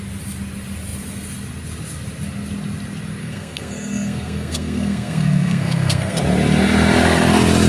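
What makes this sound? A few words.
vehicle engine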